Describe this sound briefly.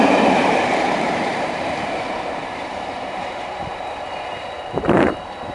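Class 47 diesel locomotive, with its Sulzer twelve-cylinder engine, passing at speed with a train of coaches.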